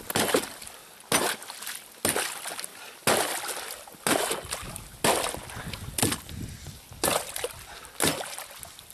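Hatchet chopping into the ice of an iced-over hole in a frozen lake, breaking up wet ice and slush. It lands a blow about once a second, about a dozen in all.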